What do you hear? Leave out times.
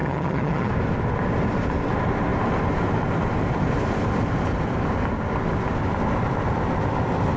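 Car driving on a paved road, heard from inside the cabin as a steady rush of road and wind noise.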